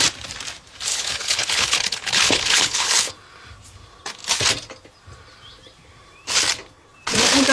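Brown paper bag crinkling and rustling in several short bursts as it is handled, filled with tomatoes and set on a scale pan.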